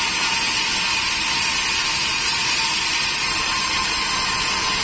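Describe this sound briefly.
Band sawmill running steadily: a mechanical hum with a high, steady whine.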